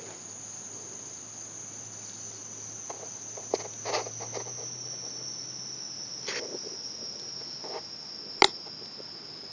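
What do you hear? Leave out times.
Scattered faint knocks and thumps from the upstairs neighbour's flat, heard through the ceiling.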